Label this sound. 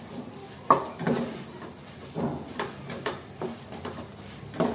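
spatula stirring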